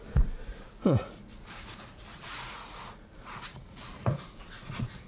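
Handling sounds of a paperback being picked up off a bedside table: a few sharp knocks and soft rubbing and rustling, with a short sound falling in pitch about half a second in.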